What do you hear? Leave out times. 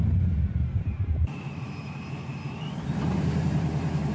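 An all-wheel-drive Oldsmobile Cutlass engine idles.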